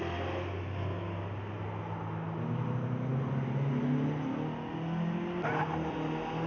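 Engines of several small hatchback race cars running on a circuit, their pitch rising and falling as they speed up and lift off around the track. A short sharp noise about five and a half seconds in.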